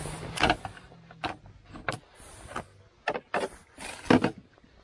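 Knocks, taps and rustles of handling as a white plastic tub lid holding cut bait is picked up and moved about on a boat's aluminium chequer-plate deck, the loudest knock near the end. A low steady hum runs underneath and stops about one and a half seconds in.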